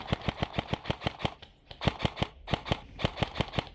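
Airsoft gun firing on full auto in several rapid bursts of sharp cracks, about nine shots a second, the first burst the longest.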